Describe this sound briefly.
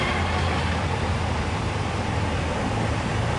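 Quarter-scale shovelnose radio-controlled model hydroplane running at speed across a pond: a steady, noisy drone with a low hum underneath.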